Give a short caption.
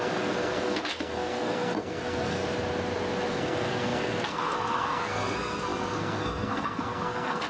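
A steady electric motor whine runs throughout.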